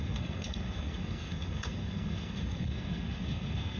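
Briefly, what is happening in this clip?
Small-wheeled bicycle being ridden on a paved path: a steady low rumble of riding noise, with a few sharp rattling clicks from the bike.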